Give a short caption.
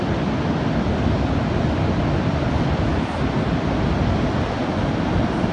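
Steady rush of ocean surf, with wind.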